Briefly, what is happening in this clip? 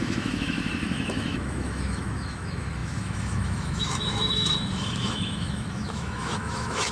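Knife cutting a large fish into steaks on a metal tray.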